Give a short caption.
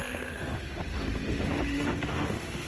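Wind buffeting the microphone over the rumble and rattle of an open vehicle riding along a concrete road, with frequent small jolts.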